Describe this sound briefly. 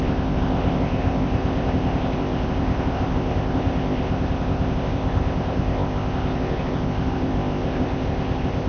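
Apollo Fox ultralight aircraft's engine running steadily in flight, heard inside the cockpit with wind noise over the airframe.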